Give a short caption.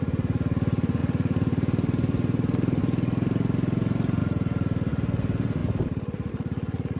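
Motorcycle engine running steadily while riding along a muddy dirt track.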